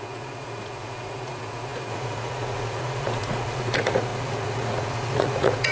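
Small clicks and rattles from pliers and fingers working a plastic wire-harness clip on the air box, starting about three and a half seconds in, over a steady low hum.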